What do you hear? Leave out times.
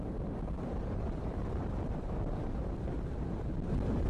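Wind rushing over the microphone of a moving motorcycle.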